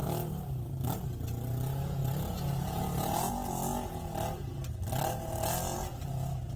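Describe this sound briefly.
Side-by-side UTV engine revving up and down as it crawls over rocks.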